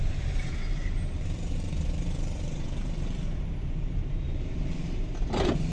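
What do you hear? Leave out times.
Steady low rumble of a car's engine and tyres heard from inside the cabin while driving slowly in traffic.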